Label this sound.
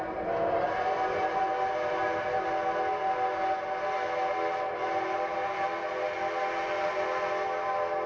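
steam whistle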